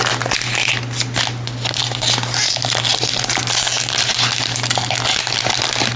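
Shiny wrapper of a trading-card pack crinkling as it is torn open by hand, a dense run of quick crackles with a short lull about one and a half seconds in.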